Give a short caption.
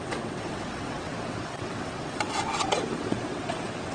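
Metal lid set onto a rectangular metal mess tin and pressed down.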